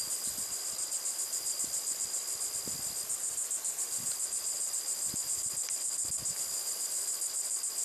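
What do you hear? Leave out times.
Insect chorus trilling steadily: a dense, high, rapidly pulsing buzz.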